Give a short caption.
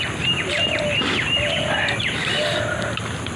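Birds calling.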